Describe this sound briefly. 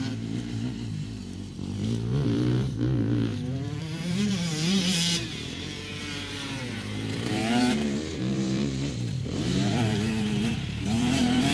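KTM enduro dirt bikes riding a tight dirt course, their engines revving up and easing off over and over, the pitch rising and falling with each throttle opening and turn. Louder spells come as a bike passes close.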